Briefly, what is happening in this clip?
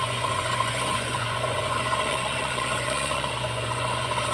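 Diesel engine of a JCB 3DX backhoe loader running steadily while working to pull a stuck, loaded tractor trolley.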